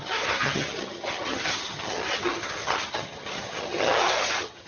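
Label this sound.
balloon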